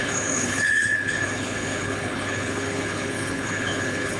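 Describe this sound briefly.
CNC mill drilling through a billet intake-runner block with a short-flute 8 mm drill under flood coolant.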